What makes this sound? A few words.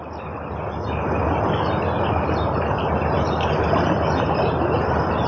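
river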